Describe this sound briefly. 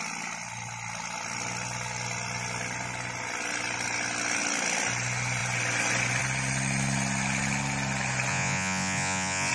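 New Holland T6050 tractor's six-cylinder diesel engine running steadily as the tractor works its front blade, the engine note shifting several times.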